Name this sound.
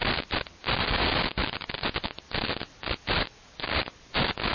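static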